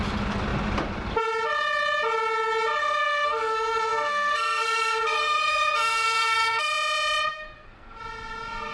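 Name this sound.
fire engine siren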